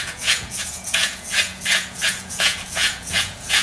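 Hand-twisted salt grinder grinding salt into a bowl: a gritty rasp repeated about three times a second with each twist.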